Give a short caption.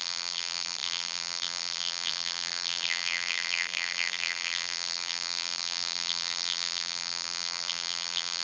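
A forest night chorus of crickets and other insects: a steady, high-pitched drone.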